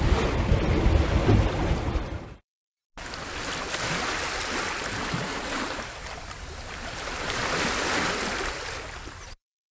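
Ocean surf and wind, heavy with low rumble, cutting off abruptly about two and a half seconds in. After a brief dead silence a second, hissier stretch of surf runs on and cuts off suddenly near the end.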